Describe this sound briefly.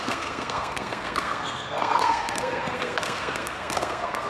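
Pickleball play: sharp pops of paddles striking the perforated plastic ball, at irregular intervals throughout, from this court and neighbouring ones, over indistinct voices.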